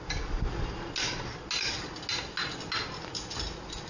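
A red plastic spoon scraping and tapping against a small glass bowl as chopped onion is spooned out of it, a string of short, irregular scrapes and clicks with a couple of soft low bumps.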